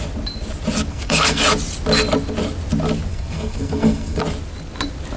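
A broom handle being strapped to a wooden post with bungee cords: a run of rubbing, scraping strokes of cord and wood, loudest about a second in, with a sharp click near the end.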